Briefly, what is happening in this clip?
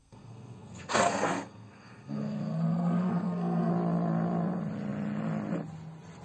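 A kitten growling in long, low, drawn-out growls with short hisses between them. It sounds when a hand reaches for its paws.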